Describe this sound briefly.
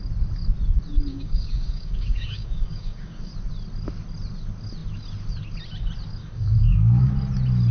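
Wind rumbling on the microphone, with a spinning reel being cranked in three short spells to retrieve the line.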